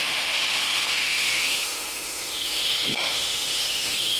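Duck fat sizzling in a hot pan, a steady hiss that eases about two seconds in and then picks up again. A single sharp clink about three seconds in.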